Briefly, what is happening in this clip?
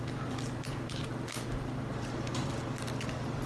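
Small paper and sticky-tape pieces being folded and pressed by hand, making scattered faint crinkles and ticks.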